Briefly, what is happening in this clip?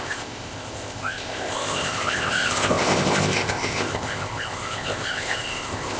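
Electric motors and gearing of RC scale rock crawlers whining as they crawl over rocks and a log.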